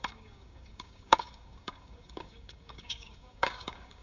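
Paddleball rally: a rubber ball knocked back and forth by solid paddles and off the wall and court, making irregular sharp knocks. The loudest comes about a third of the way in, and another strong one comes near the end.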